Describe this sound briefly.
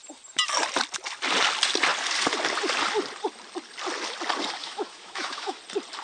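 Water splashing and gurgling as a person moves through a shallow stream, with many quick bubbling plops.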